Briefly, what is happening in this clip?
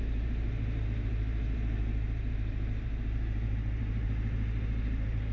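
Deutz DX 4.70 tractor's air-cooled diesel engine running steadily, heard from inside the cab.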